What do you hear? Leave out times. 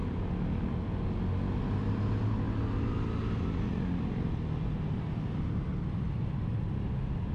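Motorcycle engine running on the move, its note rising and falling several times with throttle and gear changes, over steady wind and road rush on the action camera's built-in microphone.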